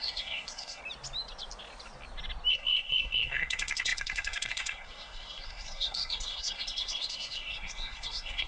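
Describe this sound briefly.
Several songbirds singing and chirping together.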